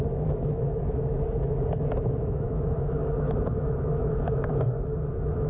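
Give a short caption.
Steady loud wind and road rumble on the microphone of a camera riding along on a bicycle.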